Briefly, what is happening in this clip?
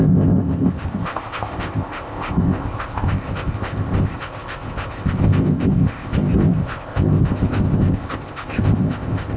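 Staffordshire bull terrier panting steadily through a wide-open mouth, in a run of repeated breaths.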